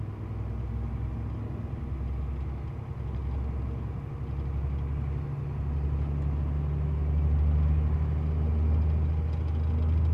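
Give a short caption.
Scania K114 IB coach's diesel engine heard from inside the passenger cabin, with a deep drone pulling the coach up to speed.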